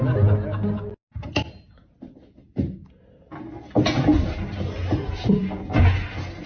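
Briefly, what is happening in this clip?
Small dogs barking and yipping.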